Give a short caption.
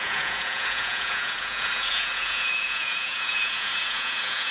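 Model railway train running on the layout.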